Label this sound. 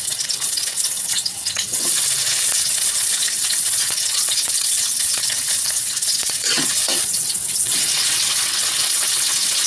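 frying food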